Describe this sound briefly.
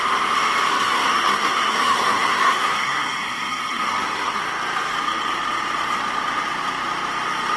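Kart engine running at speed. Its pitch rises and eases off again.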